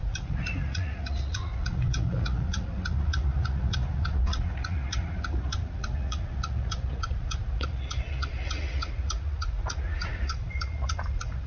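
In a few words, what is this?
clock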